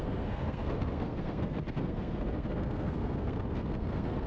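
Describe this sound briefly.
Steady running noise of a moving passenger train heard from on board, a loud rumble with wind buffeting the microphone.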